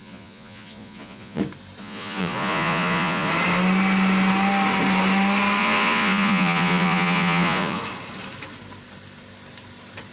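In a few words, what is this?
electric motor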